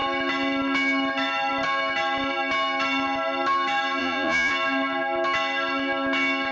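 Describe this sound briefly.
Swinging church bells ringing together at close range in the belfry, their clappers striking in a dense, overlapping run of loud strokes over a continuous ringing hum.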